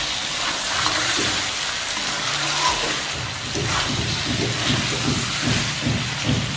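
Chicken pieces sizzling in oil in an aluminium kadhai, stirred with a metal spatula that scrapes against the pan. The scraping strokes come more often in the second half, with a sharper knock about six and a half seconds in.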